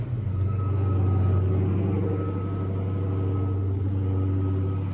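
Dodge Charger SRT 392's 6.4-litre HEMI V8 firing on a cold start: it catches with a sudden loud burst, then settles into a steady idle.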